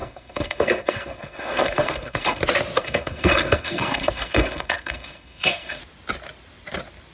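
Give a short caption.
Funko Pop packaging being handled: a clear plastic insert and cardboard box crinkling, scraping and rubbing in irregular bursts, with a few sharp clicks.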